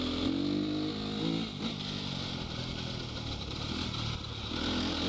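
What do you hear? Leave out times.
Off-road dirt bike engine heard from on board, its pitch rising and falling again and again as the rider works the throttle and gears. A steady hiss of wind and riding noise runs underneath.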